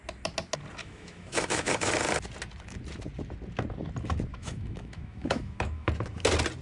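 A power tool runs in short bursts, the longest about a second, amid scattered sharp clicks and metal knocks: the fixings of a lorry's heavy doors being undone.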